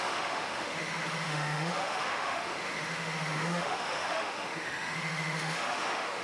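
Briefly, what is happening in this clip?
Nilfisk GM80 canister vacuum cleaner running steadily as its floor nozzle is pushed back and forth over a shag rug.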